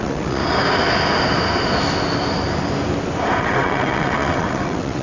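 A woman's slow, deep breathing close to the microphone while she holds a seated yoga twist: two long breaths, with the next one starting at the end.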